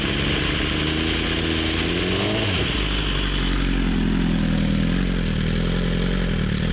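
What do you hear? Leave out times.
BMW S1000RR inline-four engine running in neutral through a short titanium aftermarket exhaust with its dB-killer baffle removed, loud and steady.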